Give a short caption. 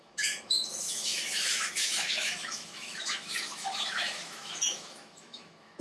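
A click.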